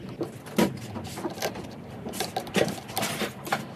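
Small steel parts of an airgun being fitted by hand: a spring-loaded latch is pressed into its slot on the receiver tube. There is one sharp metallic click about a second in, then faint light clicks and handling rustle.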